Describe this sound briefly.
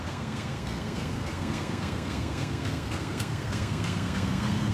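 Steady street-traffic rumble from passing motorbikes and cars.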